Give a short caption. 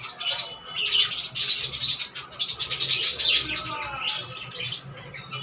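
Budgerigars chirping and chattering.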